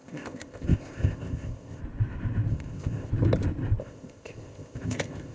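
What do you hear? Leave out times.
Handling noise of fishing gear in an inflatable boat.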